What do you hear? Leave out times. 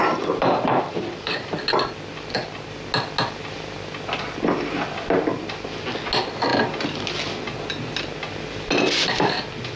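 A series of irregular knocks and clinks, some with a short ring.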